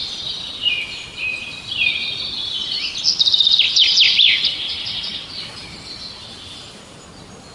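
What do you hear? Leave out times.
A songbird singing.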